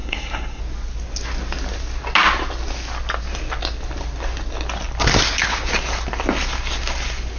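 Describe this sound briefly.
Close-miked chewing of palm butter and rice eaten by hand: soft wet mouth clicks and smacks throughout.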